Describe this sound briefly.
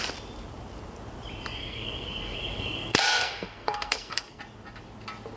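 Umarex Ruger 10/22 pellet rifle, powered by CO2, firing a long series of sharp shots.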